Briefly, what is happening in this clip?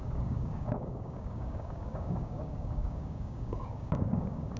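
Aerial fireworks shells bursting in quick succession.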